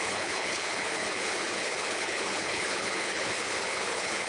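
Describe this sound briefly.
80 mm radial drill machine running: a steady mechanical whir of its motor and spindle gearing.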